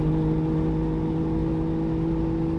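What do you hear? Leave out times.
Saab two-stroke three-cylinder engine pulling at a steady cruising speed, heard from inside the cabin with road noise.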